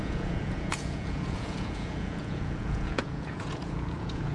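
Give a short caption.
A vehicle engine running steadily with a low hum and rumble, and a couple of sharp clicks.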